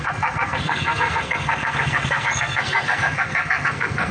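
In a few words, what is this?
steam locomotive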